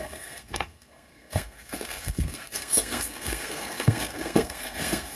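Plastic bag crinkling and rustling around a juicer body as it is gripped and shifted in its polystyrene packing, with a scattering of short knocks and scrapes from the handling.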